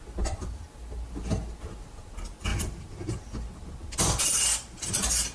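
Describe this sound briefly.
Slide projector's sheet-metal lamp housing being handled as a tight-fitting part is worked loose: a string of small metal clicks and knocks.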